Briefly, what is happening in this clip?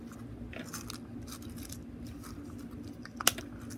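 Small beading tools and findings being handled on a work mat: faint scratches and ticks.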